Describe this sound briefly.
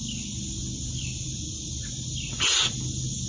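Wooded backyard ambience: a steady high insect drone.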